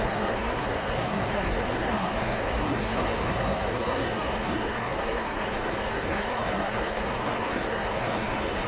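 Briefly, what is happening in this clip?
Small sea waves breaking and washing onto a stony shore: a steady hiss of surf.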